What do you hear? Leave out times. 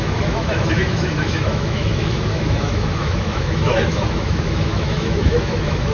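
Interior of a MAN NL323F A22 single-deck city bus standing in traffic, its engine idling with a steady low rumble.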